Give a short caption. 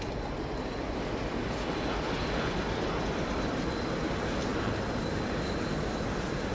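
Class 09 diesel shunter's engine running steadily.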